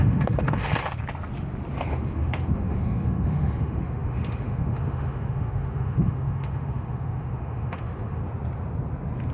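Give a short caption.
Scraping, shuffling and knocking of a person crawling on pavement with a handheld camera, over a steady low rumble.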